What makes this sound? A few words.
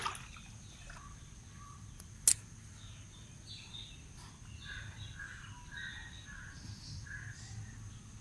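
water splashing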